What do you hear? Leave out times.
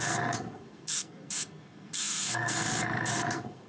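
Airbrush spraying paint onto a small model leg, in short hissing bursts of air and three longer passes that carry a steady buzzing tone under the hiss.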